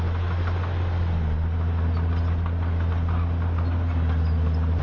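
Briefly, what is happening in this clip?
Komatsu D51PX bulldozer's diesel engine running loudly and steadily.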